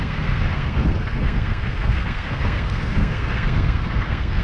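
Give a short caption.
Wind buffeting the microphone of a camera on a downhill mountain bike riding fast down a dirt trail, with the steady rumble of the tyres and scattered rattles and knocks from the bike over bumps.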